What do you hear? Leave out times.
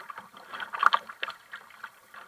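Double-bladed kayak paddle dipping and splashing on alternate sides in irregular strokes, with water slapping and lapping against the plastic hull of a sit-on-top kayak.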